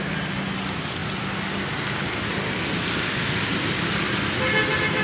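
Dense road traffic on a city avenue: a steady wash of car and motorcycle engines and tyres with a low engine hum throughout. About four and a half seconds in, a few short pitched tones cut in over it.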